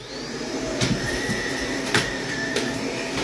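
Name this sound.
vacuum cleaner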